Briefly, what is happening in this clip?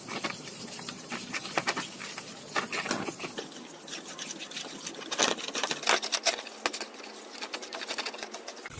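A small brush scrubbing and dabbing around the inside of a plastic basin, spreading oil over the wall: an irregular patter of short scrapes and taps.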